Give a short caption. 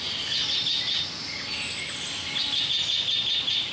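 Songbirds chirping and singing.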